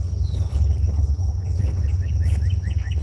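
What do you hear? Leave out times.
Rural outdoor ambience: a steady high insect trill over a low rumble of wind on the microphone.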